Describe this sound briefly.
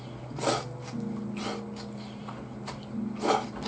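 Udon noodles being slurped: four short, sharp slurps.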